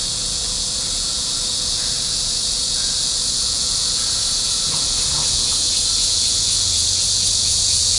Ln., Museum Rd., Bali Dist. - In the parking lot
In the parking lot, Close factories, Cicadas cry, Hot weather
Sony PCM D50+ Soundman OKM II
Bali District, New Taipei City, Taiwan, July 2012